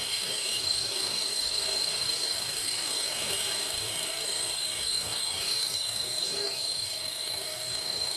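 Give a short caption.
KDS 450 electric RC helicopter's motor and rotor running with a steady high whine.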